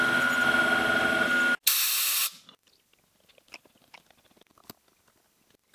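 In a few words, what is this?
lathe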